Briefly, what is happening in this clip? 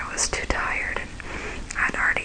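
A woman whispering continuously, talking with no voiced pitch, with sharp "s" sounds and small mouth clicks.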